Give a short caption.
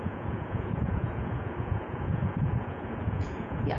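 Steady room noise, a hiss with a faint hum like a running fan, with irregular low bumps throughout.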